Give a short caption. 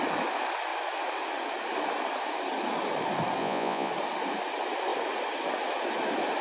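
Ocean surf.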